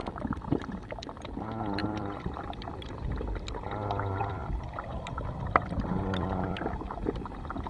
Povojné, Horný Tisovník, Slovensko - Minerálny prameň
Underwater recording of "Horny Tisovnik" mineral spring.